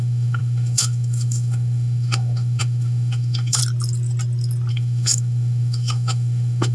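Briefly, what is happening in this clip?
Close-miked eating: a person chewing rice and fish eaten by hand, with sharp wet lip smacks and mouth clicks at irregular moments, about a dozen in all. A steady low hum runs underneath throughout.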